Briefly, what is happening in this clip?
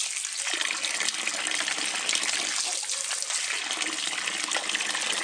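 Steady stream of water pouring from a pipe spout into a metal basin, splashing onto water and shells, while hands rinse freshwater mussels and snails in the basin.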